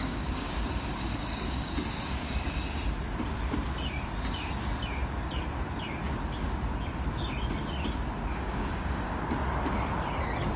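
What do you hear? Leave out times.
Freight train rolling through a rail yard, its steel wheels squealing against the rails on curved track over a constant rumble.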